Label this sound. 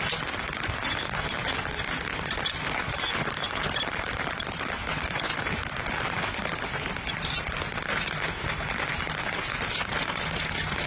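rain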